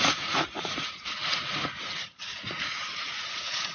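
Dry reed leaves and stalks rustling and crackling in irregular bursts as they are handled, spread and pressed down by hand onto a rubber tractor inner tube.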